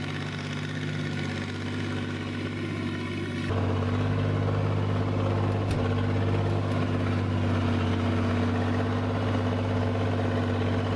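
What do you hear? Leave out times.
SAME Laser 110 tractor's air-cooled diesel engine running steadily as the tractor drives.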